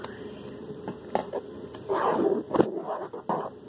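Scraping and clicking of a utensil being worked through a lumpy cornstarch slime mixture in a plastic bowl, in short irregular strokes that grow busier about halfway through.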